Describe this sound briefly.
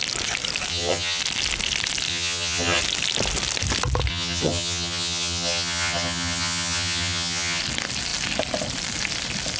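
Butter sizzling and frying in a frying pan over a wood campfire.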